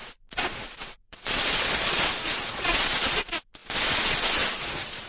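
Gymnasium crowd cheering loudly after a made three-pointer, broken by three brief dropouts in the audio.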